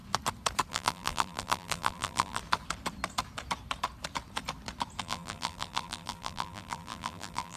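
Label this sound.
horse hooves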